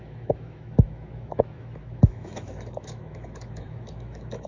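Plastic Lego bricks being handled: a few sharp knocks in the first couple of seconds, then a run of light plastic clicks.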